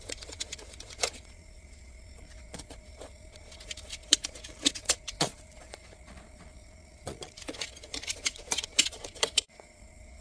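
Irregular metallic clinks and clicks over a steady low hum, the clinks coming in clusters, with a brief dropout near the end.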